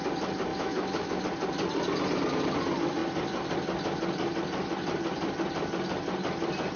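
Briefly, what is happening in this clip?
CNY E900 computerized embroidery machine running and stitching a design: the needle mechanism works at a steady, fast rhythm.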